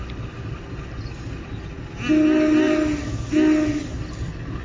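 Diesel locomotive horn sounding two blasts, the first about a second long and the second shorter, with a slightly hoarse, wavering tone.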